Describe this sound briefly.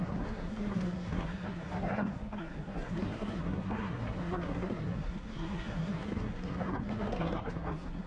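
Mountain bike riding down a dirt singletrack: constant wind rush on the microphone over tyre noise, with frequent knocks and rattles from the bike over the rough trail.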